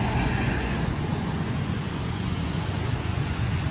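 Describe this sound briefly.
Steady high-pitched drone of insects over a low rumbling background noise.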